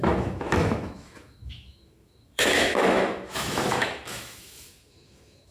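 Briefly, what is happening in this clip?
Hard plastic carrying case being packed: knocks and clatters as a cordless spray gun and its batteries are set into their moulded slots.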